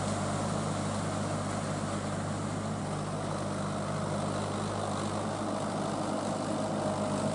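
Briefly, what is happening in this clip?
Mahindra 475 DI tractor's four-cylinder diesel engine running steadily as it pulls through deep mud on cage wheels.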